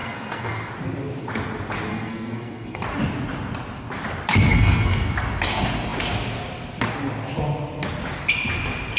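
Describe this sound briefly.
Table tennis rally: the ball clicks off the bats and the table in quick succession, in a reverberant hall.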